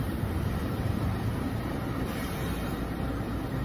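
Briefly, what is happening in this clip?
Union Pacific diesel locomotive passing close by: a loud, steady mix of engine rumble and rolling wheel noise.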